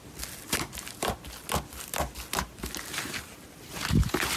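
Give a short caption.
Fingers squeezing, poking and stretching thick, fluffy slime, which gives off clusters of small crackles and tearing sounds, with a few short pauses between handlings.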